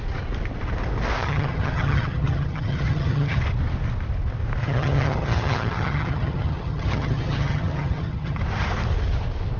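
Wind buffeting the microphone as a skier descends a groomed piste at around 30 km/h: a steady low rumble. Over it, swells of hiss every few seconds from edges scraping the packed snow in turns.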